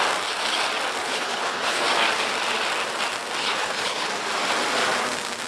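Fountain firework burning with a steady loud hiss as it sprays sparks, hung beneath a hovering quadcopter drone whose propeller noise mixes in.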